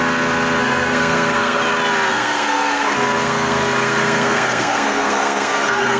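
Towboat engine running steadily at speed over rushing water; its pitch drops twice, about two and a half and five seconds in.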